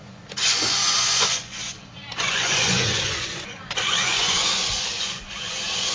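Toy 6x6 RC truck's small electric motor and plastic gearbox whirring as it drives across a hard floor, in three runs of about a second or more with short stops between.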